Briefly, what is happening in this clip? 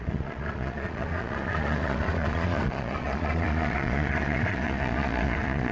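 Passenger train running, heard from an open coach window.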